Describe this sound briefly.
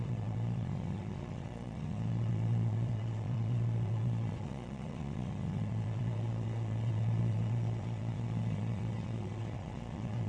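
Engine of a zero-turn riding mower running steadily under way, heard from the operator's seat.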